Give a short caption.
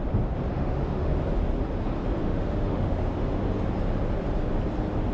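Steady city street traffic: vehicle engines and tyres making a continuous low rumble.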